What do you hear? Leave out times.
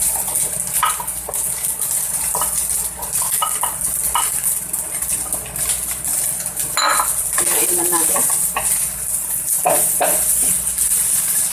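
Wooden spatula stirring and scraping rice and egg in a square non-stick frying pan.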